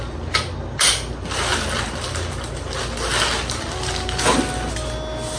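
Plastic wrapping rustling as a metal backdrop-stand pole is pulled out of its bag, with a sharp click about half a second in and a few lighter clicks and rattles of the stand parts.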